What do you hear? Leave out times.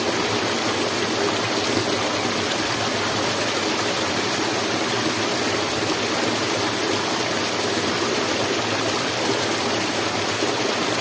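Shallow mountain stream running over rocks: a steady, even rush of water.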